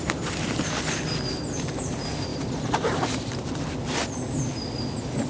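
Rustling and soft clicks of kit being handled in a rucksack, with small birds giving short high whistles, some falling in pitch, near the end.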